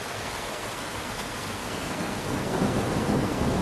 rain thunder rumbling
rain, rumbling, thunder